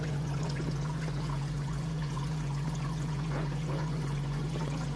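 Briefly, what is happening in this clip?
Water pouring and splashing steadily into a raised garden koi pond, with a steady low hum underneath.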